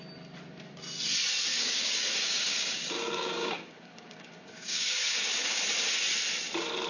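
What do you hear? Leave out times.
Automatic vertical packing machine bagging peanuts, running through its repeating cycle.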